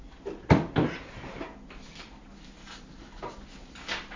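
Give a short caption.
Scattered small clicks and knocks of objects being handled, over a low steady hum.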